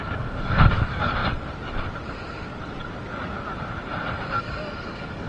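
Steady low rumble of wind on the microphone, with a short louder scuffing burst about half a second in.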